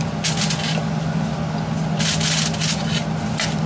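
Crinkling and rustling as gloved hands move and arrange fish on a foil-lined baking tray, in two bursts, with one sharp click near the end.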